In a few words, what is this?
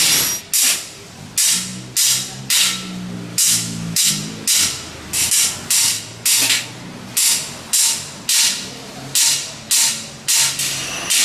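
hammer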